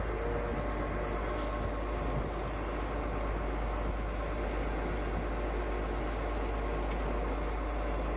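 Fishing boat's inboard diesel engine running steadily, a constant low drone.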